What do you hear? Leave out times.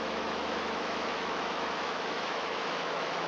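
Nissan Patrol's engine pulling under load as the vehicle wades through deep floodwater.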